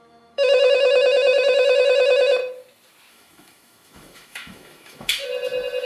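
Telephone ringing with a fast trilling ring: one loud ring of about two seconds starting under a second in, then a fainter second ring starting about five seconds in, with a sharp click just before it.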